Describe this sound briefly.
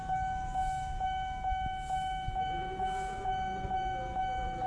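Railway level-crossing warning alarm ringing.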